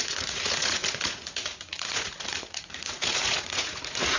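Thin plastic bread bag crinkling and crackling as it is handled, with a louder crinkle near the end.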